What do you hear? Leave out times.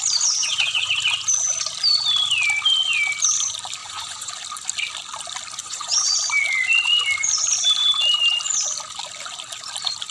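Brown-chested jungle flycatcher (SRDC) singing a run of short chirps, whistles and quick trills over the steady trickle of a shallow stream.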